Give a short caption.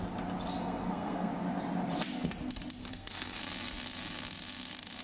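MIG welding arc from a Miller Millermatic 190 welder running 0.9 mm wire: a few brief sputters.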